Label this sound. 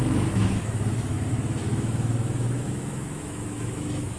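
vehicle engine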